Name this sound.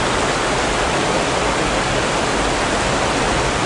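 waterfall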